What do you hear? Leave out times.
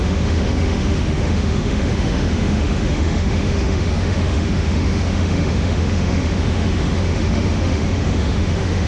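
Cessna 152's four-cylinder Lycoming engine and propeller giving a steady, even drone, mixed with airflow noise, heard inside the small cabin.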